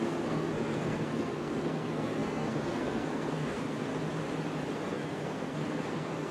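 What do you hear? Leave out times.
Steady low hum of a container ship's machinery under a constant rush of wind and sea.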